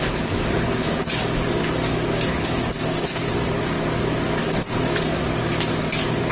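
A few short crinkles and clicks from a plastic water bottle being handled and opened, over a steady low hum in the room.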